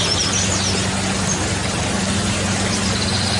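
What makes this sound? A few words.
kingfisher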